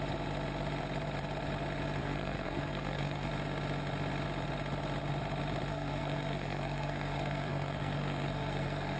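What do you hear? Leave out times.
John Deere 770 compact tractor's diesel engine running steadily.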